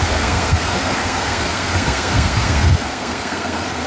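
Waterfall spilling down a rock cliff face, a steady rush of falling water, with low rumbling bumps that stop abruptly about three seconds in.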